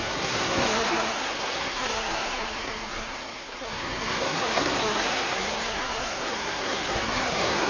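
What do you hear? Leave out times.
Ocean waves washing over rocks: a steady rush of surf that swells louder now and then as a wave breaks.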